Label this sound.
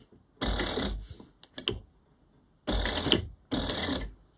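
sewing machine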